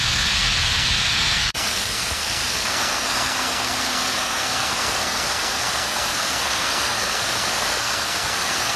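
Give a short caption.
Steady rush of water from a tiered waterfall cascading over rock ledges.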